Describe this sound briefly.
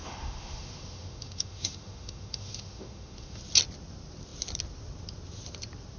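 Scattered small metallic clicks and clinks as a thin hand tool works at the locking jam nut on a truck's rear axle hub.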